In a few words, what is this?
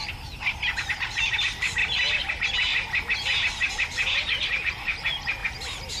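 cow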